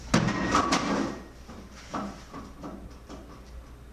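A wooden stage door banged hard twice, about half a second apart, followed by several lighter knocks and thuds.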